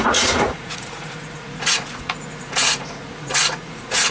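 Hand ratchet with a socket extension working a headlight-bracket bolt loose from the radiator core support, its pawl clicking in a short burst on each back-swing: about six strokes at an uneven pace.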